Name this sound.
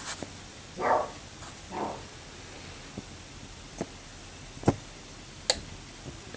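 room tone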